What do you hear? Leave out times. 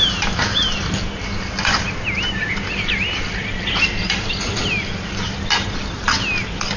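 Small metal spoon stirring a wet mixture in a miniature brass pot, clinking irregularly against the pot's sides. Birds chirp now and then in the background over a steady low hum.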